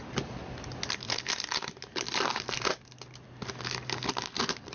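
Foil wrapper of a 2013-14 SPX hockey card pack being torn open and crinkled by hand, in quick crackling bursts starting about a second in, with a short pause about three seconds in before more crinkling.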